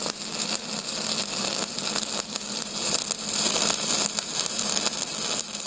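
Steady crackling hiss, strongest in the treble, with a low hum beneath it; it fades out near the end.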